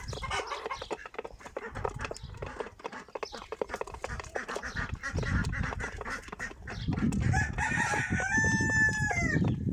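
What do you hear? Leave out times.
Flock of Fayoumi chickens clucking while pecking at scattered feed, with many small ticks.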